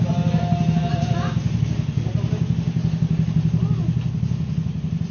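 A motorcycle engine idling, a low, even rumble that runs steadily throughout.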